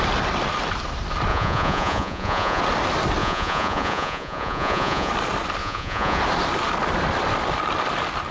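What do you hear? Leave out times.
Wind rushing over the microphone of a skier moving downhill, with skis hissing and scraping over snow.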